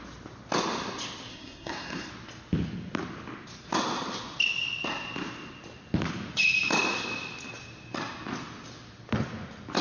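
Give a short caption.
Tennis ball being struck by a racket in a baseline rally.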